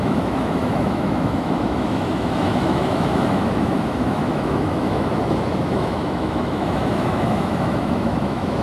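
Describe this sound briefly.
Steady rush of choppy sea water and wind, with wind buffeting the microphone.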